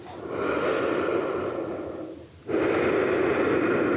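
A woman breathing deeply and audibly while lying face down at rest after cobra pose: two long breaths, the second louder and starting abruptly a little under three seconds in.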